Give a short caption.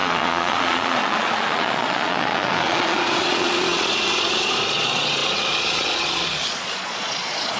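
A semi-truck's diesel engine pulling away and accelerating.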